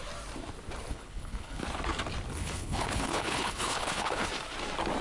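Snowboard landing and sliding through powder snow: a rough hissing scrape with crackly snow spray, getting louder and busier from about two seconds in, over a low wind rumble.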